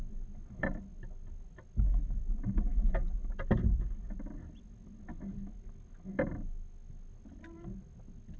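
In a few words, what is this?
boat deck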